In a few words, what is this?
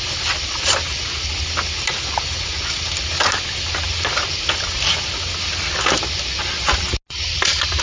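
clicks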